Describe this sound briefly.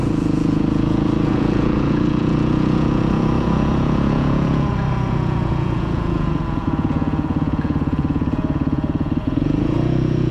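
Dirt bike engine running under way, heard from on the bike.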